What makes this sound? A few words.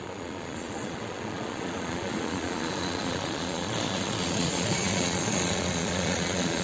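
electric train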